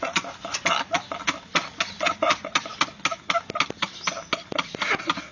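Two men laughing hard and uncontrollably, in rapid breathy bursts that keep coming without a break.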